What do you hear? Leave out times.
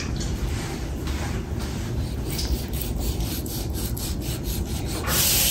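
Long knife sawing slices off a roasted beef eye round on a plastic cutting board: faint, repeated rubbing strokes.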